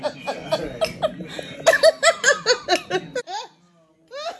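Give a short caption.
Hearty laughter in rapid high-pitched bursts, each peal falling in pitch.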